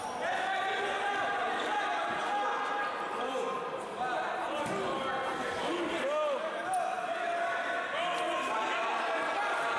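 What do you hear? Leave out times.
Wrestling shoes squeaking on the mat in short rising-and-falling squeals as two wrestlers grapple and one shoots for a takedown. Spectators' and coaches' voices carry on underneath in a large gym.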